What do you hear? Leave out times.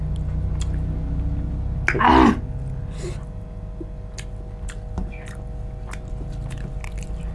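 A person chewing rice and chicken close to a clip-on microphone: soft, scattered mouth clicks and wet chewing.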